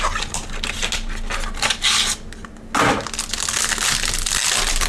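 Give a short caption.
Crinkling and tearing of a plastic trading-card pack wrapper in gloved hands, with scattered light clicks of cards being handled.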